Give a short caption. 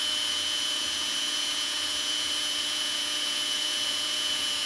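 Corded handheld electric drill drilling into cast iron.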